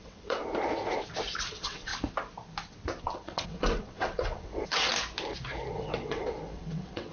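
Hands rounding soft gluten-free brioche bun dough on parchment paper over a metal baking tray: faint rustling of the paper with soft pats and taps, the loudest tap about four and a half seconds in.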